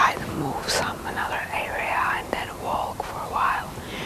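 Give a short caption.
Whispered speech: a person talking in a low whisper, continuing throughout.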